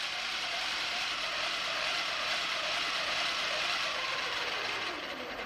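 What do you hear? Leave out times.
A 775 DC motor driving a 3D-printed flexible-impeller water pump through a 3D-printed planetary gearbox, running with a steady gear whir.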